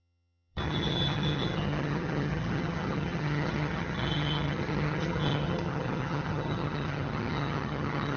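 Steady roadside traffic noise, with the low hum of a stationary Ashok Leyland school bus's diesel engine idling, and a few short high chirps. The sound comes in after a second of silence near the start.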